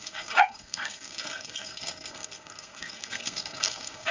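A Shiba Inu gives one short, loud, falling yelp about half a second in, then light ticks and scuffles as the dogs move about on concrete.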